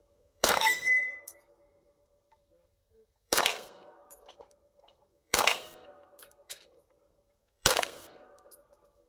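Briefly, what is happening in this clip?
Smith & Wesson M&P9 Pro 9mm pistol fired at steel plate targets.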